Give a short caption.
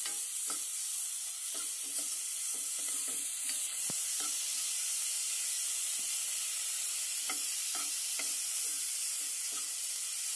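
Chopped carrot, beans, sweet corn and onion frying in butter in a pan with a steady sizzle, while a metal spoon stirs and scrapes through them.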